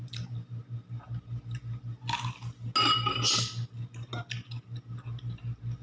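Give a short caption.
Instant noodles being eaten close to the microphone: slurping and chewing in short spells.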